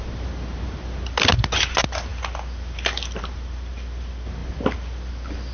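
A quick cluster of sharp clicks and knocks about a second in, then a few scattered single clicks, close to a voice-call microphone, over a steady low hum.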